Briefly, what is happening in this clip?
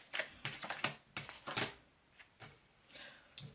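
A deck of tarot cards being shuffled by hand.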